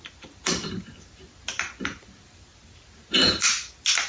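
A few small metallic clicks and ticks as needle-nose pliers work on the plates of a 1970 Camaro Z28 Hurst shifter body. The sharpest click comes about three and a half seconds in.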